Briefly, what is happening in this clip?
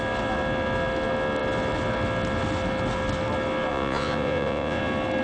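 Airbus A320 turbofan engines at takeoff power, heard inside the cabin: a loud, steady rushing noise with several steady whining tones over it.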